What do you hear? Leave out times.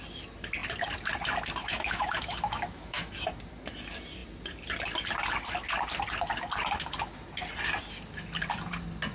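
A metal spoon whisking egg yolks, half-and-half and shredded parmesan in a plastic measuring cup: rapid clicking and scraping against the cup's sides.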